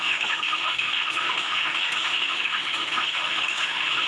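Hot oil sizzling steadily around a whole chicken deep-frying in a pot, with small crackles throughout.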